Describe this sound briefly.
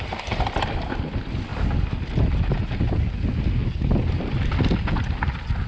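Vitus Sommet CRX mountain bike descending a dirt singletrack: wind buffeting the bike-mounted camera's microphone as a heavy rumble, with tyres on the dirt and frequent knocks and clatter from the bike over bumps.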